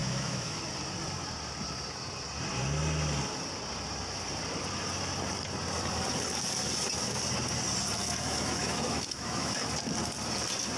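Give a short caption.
Nissan Patrol 4x4's diesel engine working at low speed through a ditch.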